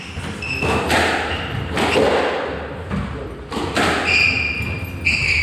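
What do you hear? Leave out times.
Squash rally.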